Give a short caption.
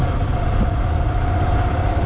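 A vehicle engine running steadily while moving: a loud, continuous low hum with a steady higher whine above it.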